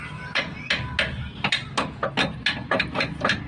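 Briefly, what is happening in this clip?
Hammer blows, steel on steel, on a vehicle's front leaf spring and its clip while the spring is being opened. A few blows, a short pause.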